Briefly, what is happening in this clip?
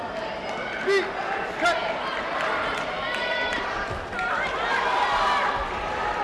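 Sports-hall din during a taekwondo bout: overlapping shouts and calls from several voices.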